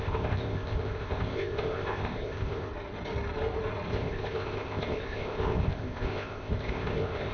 Athen, Victoria - metro entrance, scatchy escalator
this escalator at Victoria metro station doesn't sound very healthy.
(Sony PCM D50, OKM2)
6 April, ~22:00